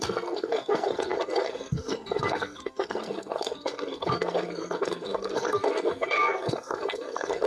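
Long wooden spoon stirring a pot of boiling greens and knocking against the aluminium pot, over the bubbling of the boil, with one sharper knock about six and a half seconds in.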